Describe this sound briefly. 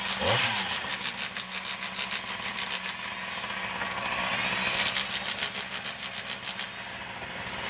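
Chainsaw cutting into a log.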